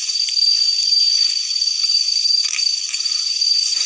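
A steady, high-pitched chorus of night insects, a continuous trilling drone. A sharp click about two-thirds of the way through.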